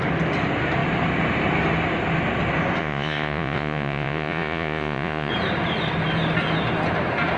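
Steady engine hum and street rumble from the work site, even throughout. A few short high chirps come about five and a half to six and a half seconds in.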